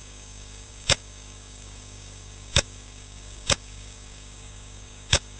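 Four sharp computer mouse clicks, unevenly spaced, over a faint steady electrical hum.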